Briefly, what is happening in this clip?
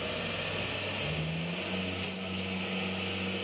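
Rice combine harvester's engine running hard while the machine is stuck in deep mud.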